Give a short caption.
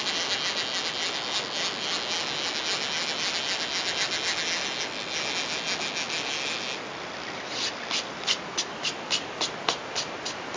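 Metal shaper taking a very fine finishing cut across a hard, high-silicon alloy cylinder casting: a steady, dry scraping rasp as the tool shaves the metal off as dust.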